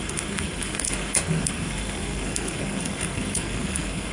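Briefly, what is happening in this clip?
Lock pick and tension wrench working inside a small brass five-pin padlock: faint scattered metal clicks and scrapes.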